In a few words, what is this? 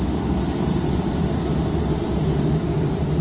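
jet engine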